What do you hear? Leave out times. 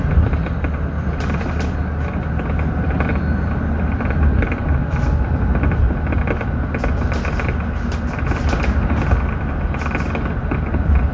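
Mercedes-Benz eCitaro electric city bus running with a steady low hum and rattles.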